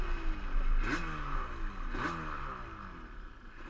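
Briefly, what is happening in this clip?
Yamaha sport ATV engine revving up and down again and again while being ridden over a rough trail, with knocks and rattles from the machine over the ground.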